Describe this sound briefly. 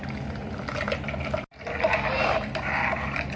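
Thick tomato pulp poured from a steel pot into a fine steel mesh strainer.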